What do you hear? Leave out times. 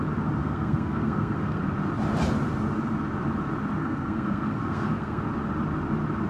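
Car driving along a country road: steady engine hum and tyre noise.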